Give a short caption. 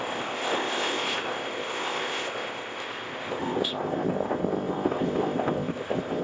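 Steady rush and splash of waterslide water: a rider shooting out of an enclosed speed-slide tube into the landing pool.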